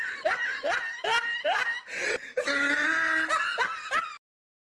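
Laughing in quick repeated bursts that cuts off suddenly about four seconds in.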